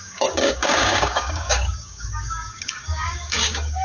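A cooking utensil knocking and scraping against a wok full of diced carrots and chopped chicken gizzards. There is a cluster of sharp knocks about half a second in, and single clinks later on.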